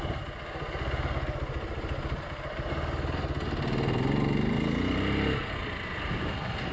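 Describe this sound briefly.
Hero XPulse 200's single-cylinder engine running while the motorcycle is ridden off-road, its revs rising and falling several times.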